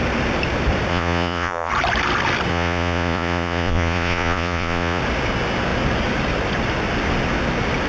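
Water churning and splashing around a toy boat built from a plastic bottle as it runs across a pond, over a steady wash of water and wind noise. A louder splash comes about one and a half seconds in, and a single low knock about three and a half seconds in.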